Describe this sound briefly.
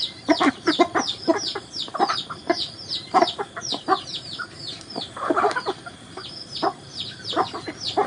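A flock of chickens feeding: a dense, continuous chatter of quick, high falling peeps mixed with lower clucks.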